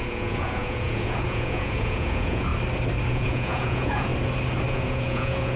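Running sound inside a JR 115 series 300-subseries electric multiple unit motor car, MoHa 115-362: a steady low hum of the MT54 traction motors and gearing under the floor, over wheel-and-rail noise, as the train travels between stations.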